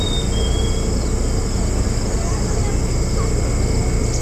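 Steady chorus of crickets trilling in a constant high band over a low steady rumble, with two short high chirps in the first second.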